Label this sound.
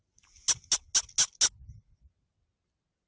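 predator call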